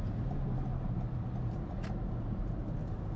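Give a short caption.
In-cabin sound of a Toyota Corolla's 1.6 Valvematic four-cylinder petrol engine and tyre rumble while driving.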